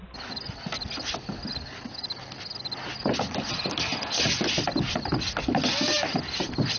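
Kitten's claws tapping and scrabbling on a plastic playground slide, a dense run of small clicks and knocks that grows louder about halfway through, with crickets chirping faintly behind.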